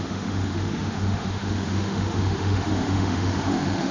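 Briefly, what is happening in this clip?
Class 175 diesel multiple unit pulling away, its underfloor Cummins diesel engines running steadily under power with a low drone.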